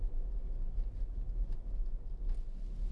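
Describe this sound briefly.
A car driving along a road, heard from inside the cabin: a steady low rumble of engine and tyre noise.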